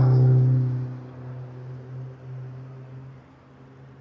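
A track car's engine running at a steady pitch as it drives through a corner. The note is loud at first, then fades away over a couple of seconds as the car drives off.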